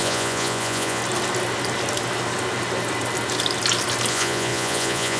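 Reduced sauce of brisket drippings poured from a saucepan in a thin, steady stream onto chopped burnt ends in foil pans, a continuous pouring trickle. A low steady hum runs underneath.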